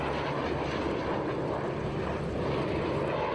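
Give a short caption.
Twin General Electric J85 turbojets of a Cessna A-37 Dragonfly running at high power as it takes off and climbs away. The jet noise holds loud and steady.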